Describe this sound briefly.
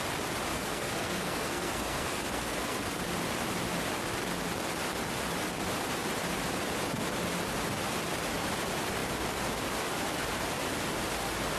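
Steady, even rushing noise, with a few faint, short distant fireworks bangs scattered through it.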